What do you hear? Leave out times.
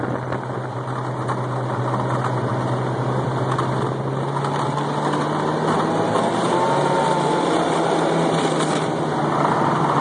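A motor vehicle's engine running steadily.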